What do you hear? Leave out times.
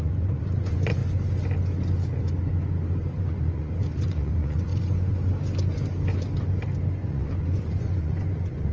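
Ford F-350 pickup truck driving slowly over a rough dirt track, heard from inside the cab: a steady low engine hum with many scattered knocks and rattles from the bumpy ground.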